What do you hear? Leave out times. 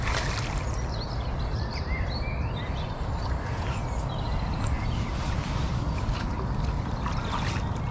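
Wind rumbling on the microphone, steady throughout, with small birds chirping faintly in the background and a few light clicks.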